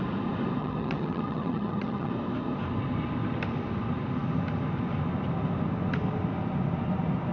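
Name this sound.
hum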